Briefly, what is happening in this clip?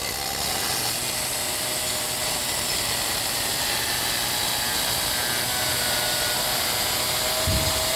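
A 4-inch angle grinder under a dust-extraction shroud cutting through tile, with a Bosch GAS 35 M AFC extraction vacuum running on the shroud's hose.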